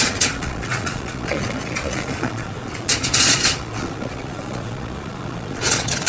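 Hands working at a kitchen counter, making short bursts of rustling and light clicking in several separate clusters, the loudest about three seconds in.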